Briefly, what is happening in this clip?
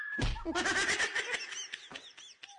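Several short clips in a row: first a few quick falling glides in pitch.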